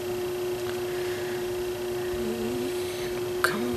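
A steady, faint hum at one pitch under quiet room tone. A brief faint murmur comes about halfway, and a soft click comes near the end.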